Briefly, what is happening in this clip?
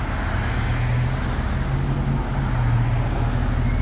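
2007 Orion VII 30-foot transit bus pulling away.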